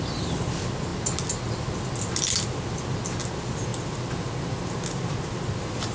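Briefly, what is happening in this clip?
Small metal camera parts, screws and rings, clinking against each other in a plastic parts dish as they are handled.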